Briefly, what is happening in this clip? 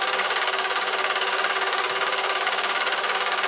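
Cine film projector running steadily: a constant mechanical whirr and clatter from its motor and film transport.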